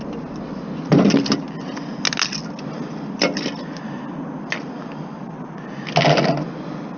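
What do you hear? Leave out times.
Hand-disassembly of a projection-TV CRT assembly: scattered sharp clicks, knocks and clinks of metal and plastic parts and hand tools being handled and set down on a work table.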